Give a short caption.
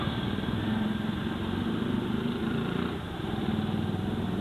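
Engine and road noise of a moving vehicle, heard from inside it as it drives.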